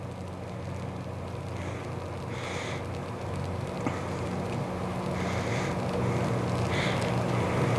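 Gfp 230C cold laminator running, its motor-driven rollers giving a steady low hum that grows slightly louder as a mounting board feeds through them.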